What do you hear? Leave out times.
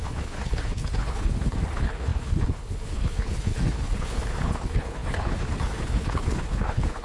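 Wind buffeting the camera microphone while riding a mountain bike down a dirt trail, a heavy continuous rumble with frequent small knocks and rattles from the bike jolting over the rough ground.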